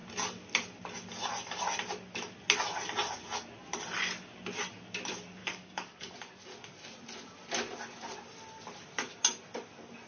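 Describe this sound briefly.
Metal spoon scraping and clinking against a steel kadhai as thick Mysore pak mixture is stirred without a break, in irregular scrapes and knocks, to keep it from sticking and burning on the bottom.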